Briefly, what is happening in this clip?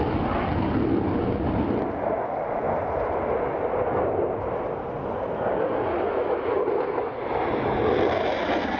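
Jet roar from the twin General Electric F404 turbofan engines of an F/A-18C Hornet flying past, loud and continuous.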